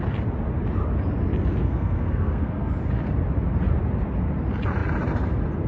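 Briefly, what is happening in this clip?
Steady low outdoor rumble, with a few short scuffs of shoes on gravel.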